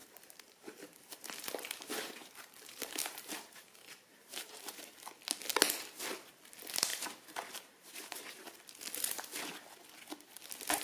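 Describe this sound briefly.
Crunchy slime being squeezed and worked by hand: dense, irregular crackling and crinkling, with a couple of short lulls.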